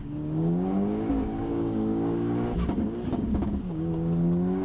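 A brief high test-tone beep, then the turbocharged 2.0-litre four-cylinder of a tuned Mk5 Golf GTI Edition 30 accelerating hard, heard from inside the cabin: the engine note climbs, breaks at a gear change about three seconds in, and climbs again.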